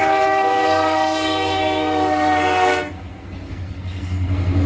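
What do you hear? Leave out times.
Multi-note air horn of a CN EMD SD70M-2 diesel freight locomotive sounding for a grade crossing.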